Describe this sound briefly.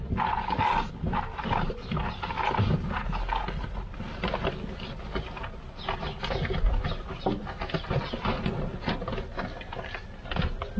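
Rabbit crunching dry feed pellets at a wooden feeder close by, a rapid irregular run of small crunches and clicks.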